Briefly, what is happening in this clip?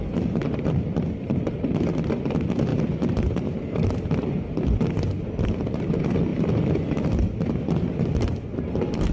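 Fireworks display: a dense, unbroken barrage of bangs and crackling pops from many shells going off together.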